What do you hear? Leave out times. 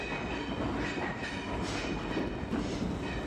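Steam-hauled preserved train heard from on board as it runs, with a steady rumble and rhythmic wheel clatter over the rail joints.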